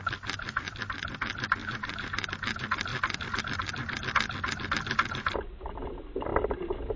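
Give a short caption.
Trolling boat's outboard motor and rushing water as picked up by an underwater camera.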